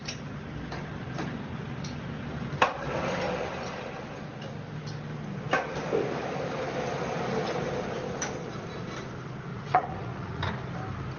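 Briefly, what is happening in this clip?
Sharp metallic knocks and taps on steel as a truck axle tube is set and trued in a large four-jaw lathe chuck, over a steady machine hum.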